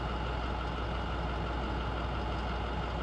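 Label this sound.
fire truck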